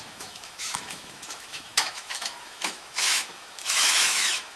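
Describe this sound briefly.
Cordless drill run in several short bursts.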